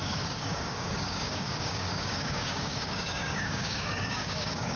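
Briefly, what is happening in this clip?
An insect, such as a cricket, trilling steadily at one high pitch, with a few faint clicks.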